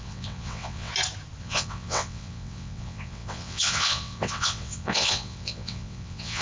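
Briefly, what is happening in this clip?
Scattered, irregular metallic clicks and clinks of a ratchet wrench and socket working loose the bolt in a Mud Buddy mud-motor transmission's pulley, with the tools knocked and handled between strokes.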